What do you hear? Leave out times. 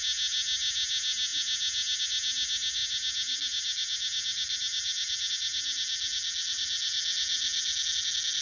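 Cicada singing.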